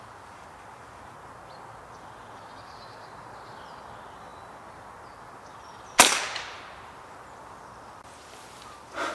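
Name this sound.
air rifle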